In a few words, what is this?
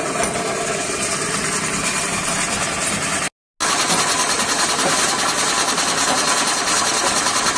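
air compressor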